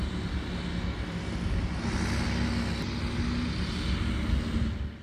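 Heavy tipper truck's diesel engine running with a steady low rumble while it drives along spreading gravel. The sound drops away sharply near the end.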